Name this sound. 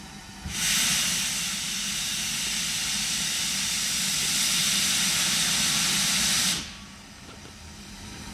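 locomotive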